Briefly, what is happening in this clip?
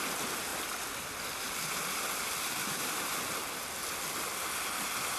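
Small waves of a calm sea washing and splashing against shoreline boulders.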